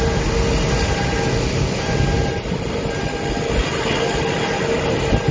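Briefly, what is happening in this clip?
Jet engines of a Boeing 787 at low taxi power, heard from a distance.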